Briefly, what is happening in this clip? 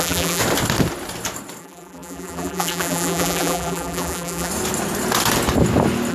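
Domestic pigeons cooing in low, repeated coos.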